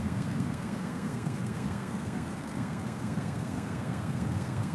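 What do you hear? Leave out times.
Heavy rain with a low rumble of thunder.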